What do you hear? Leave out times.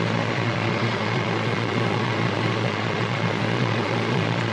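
Steady whirring of a motor-driven fan or blower.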